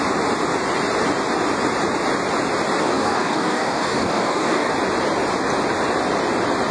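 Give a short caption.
Muddy river in full flood, its fast floodwater rushing with a steady, loud, unbroken noise.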